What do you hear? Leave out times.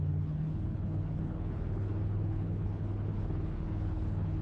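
Jet boat's engine running at speed under a steady drone, with water rushing against the hull.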